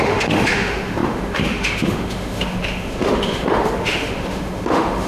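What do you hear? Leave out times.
Tennis ball struck by rackets and bouncing on a hard court in a doubles exchange: a serve.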